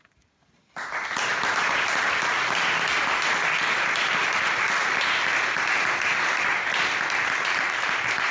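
Audience applauding, breaking out suddenly about a second in and holding steady.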